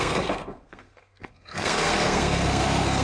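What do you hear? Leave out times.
Reciprocating saw cutting through drywall.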